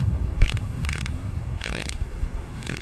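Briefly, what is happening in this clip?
About a dozen short, faint, dry rasping scrapes at uneven intervals.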